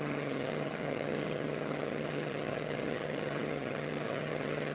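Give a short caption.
Cobra 19-inch petrol rotary lawn mower running steadily at working speed while cutting grass, set up for side discharge.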